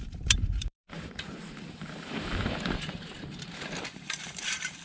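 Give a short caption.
Thin perforated metal camping-stove parts clicking and scraping as they are handled and fitted together, over a low rumble.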